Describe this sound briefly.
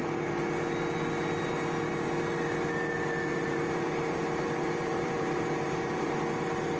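Mobile crane's engine running steadily, with several steady whining tones over the engine noise.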